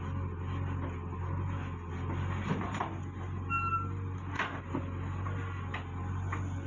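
JCB backhoe loader's diesel engine running steadily under load while the backhoe arm swings and the bucket scoops soil, with several sharp knocks and clanks from the bucket and earth. A short high squeak about three and a half seconds in.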